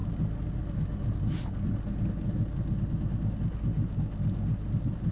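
A boat's motor runs steadily at trolling speed, giving a continuous low rumble.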